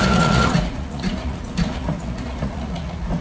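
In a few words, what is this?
sewing machine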